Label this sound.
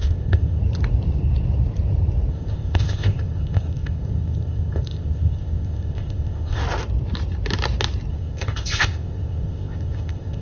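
plastic wrap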